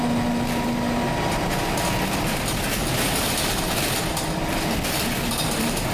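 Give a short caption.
Dennis Dart single-deck bus heard from inside the saloon while driving: its Cummins diesel engine and Allison automatic gearbox running under steady road noise.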